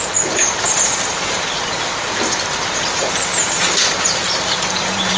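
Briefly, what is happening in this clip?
Steady rain pattering, with scattered sharper drips.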